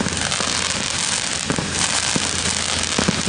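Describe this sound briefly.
Low-noise fireworks: ground fountains hiss.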